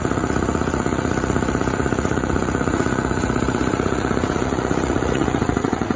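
Electric-driven piston air compressor pump running, a loud rapid steady pulsing knock with a hum beneath it, fading near the end.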